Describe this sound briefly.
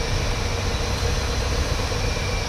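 Single-engine propeller airplane heard from inside the cockpit while landing.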